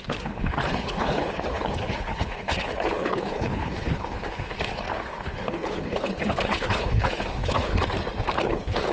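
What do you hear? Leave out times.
Mountain bike rolling down a rocky singletrack trail: tyres crunching over loose stones and the bike rattling with many small knocks.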